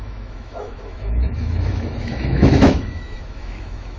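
Delivery truck's engine running as the truck pulls away, the rumble swelling about a second in, with one loud, brief burst of sound near three quarters of the way through.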